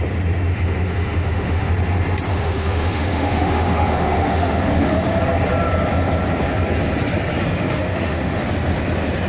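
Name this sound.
train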